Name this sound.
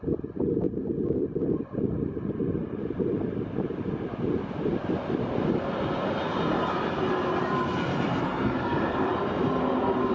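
freight train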